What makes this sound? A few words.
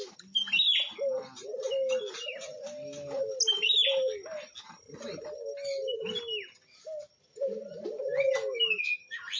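lovebird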